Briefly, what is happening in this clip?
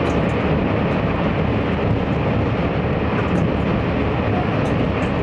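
Steady running noise of a Taiwan Railways DR3000 diesel multiple unit heard from inside the passenger cabin: underfloor diesel engine drone mixed with the rumble of wheels rolling on the rails, at an even level throughout.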